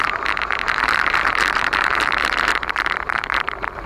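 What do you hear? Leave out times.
RC monster truck's motor whining up in pitch each time it accelerates, several times over, with a dense crackling rattle of tyres and chassis running over rough dirt. It is heard from the truck's own onboard camera.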